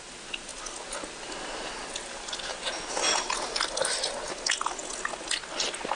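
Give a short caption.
Close-miked wet eating sounds of a person eating rice and curry by hand: chewing, lip smacks and sucking, with many quick clicks and wet squelches.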